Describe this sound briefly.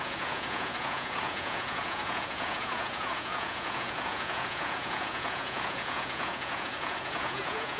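1904 American Extra First Class steam fire engine pumping, a steady rushing hiss of steam and of water driven through its hose stream.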